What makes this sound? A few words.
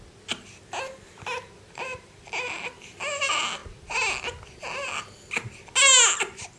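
baby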